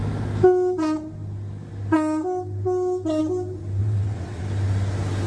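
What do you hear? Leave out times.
Diesel locomotive's two-tone horn.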